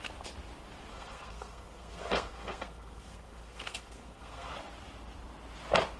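Short scuffs and swishes from a barefoot karate practitioner working through a kata on a stone path: feet stepping and the gi moving with each technique. There are about six of them, spread unevenly, over a low steady rumble.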